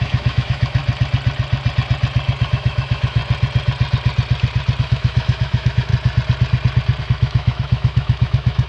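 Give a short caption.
Freshly rebuilt Royal Enfield Bullet 500's single-cylinder four-stroke engine idling with an even, regular beat.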